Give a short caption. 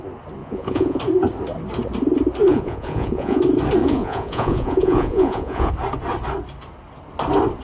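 Domestic pigeons cooing over and over, low coos following one another through the whole stretch, with a few short rustles and taps among them.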